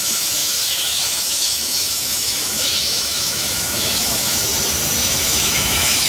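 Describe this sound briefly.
Loaded gondola wagons of a broad-gauge MRS freight train rolling past, their steel wheels on the rails giving a steady high-pitched hiss with a faint squeal.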